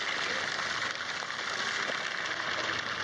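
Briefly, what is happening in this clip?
Water from an overhead spray feature falling and splashing steadily onto the lazy river and the tube riders, a dense patter like heavy rain.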